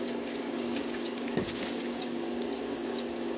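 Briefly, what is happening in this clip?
Small scattered clicks of pliers working worn steel pins out of a brass clock wheel.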